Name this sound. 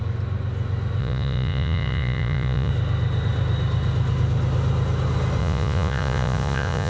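freight train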